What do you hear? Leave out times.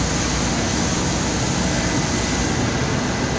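An EKO 198 gas-fired continuous nut roasting machine running: a steady, even machine noise with a low hum underneath and no change in level.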